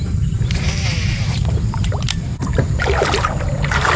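Water sloshing and splashing in shallow floodwater over a steady low rumble on the microphone, with a few sharp clicks about halfway through.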